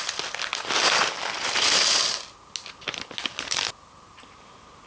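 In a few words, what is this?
toy bricks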